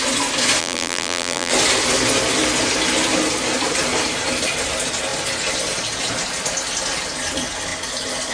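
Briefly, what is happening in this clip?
Kitchen tap running into a 2-litre plastic milk jug as it fills, a steady rush of water that slowly gets a little quieter.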